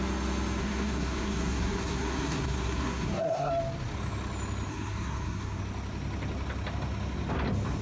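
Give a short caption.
Bridgeport Trinity garbage truck's hydraulic packer compacting yard waste in the hopper.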